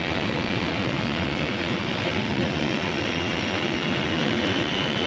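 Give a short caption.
The Shockwave jet truck's three turbojet engines running at high power: a loud, steady jet noise with a whine that climbs slowly in pitch as the engines spool up.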